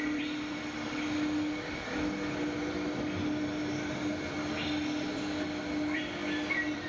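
Spinning disc ride running along its track, heard from on board: a steady mechanical hum over rolling wheel noise, with a few short high squeaks near the end.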